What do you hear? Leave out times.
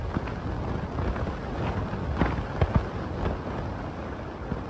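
Wind buffeting the microphone of a phone held out of a moving car's window, a steady rush with many sharp pops and rumbles over road noise.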